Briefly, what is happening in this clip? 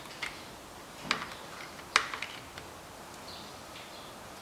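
Hard plastic coolant expansion tank being handled and turned over, giving about five short sharp clicks and taps.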